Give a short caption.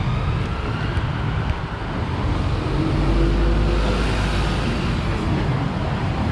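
Emergency vehicle siren going by in city traffic.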